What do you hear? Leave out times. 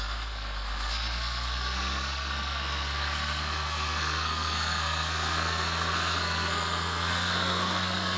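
Vehicle engine running steadily with a regular low throb.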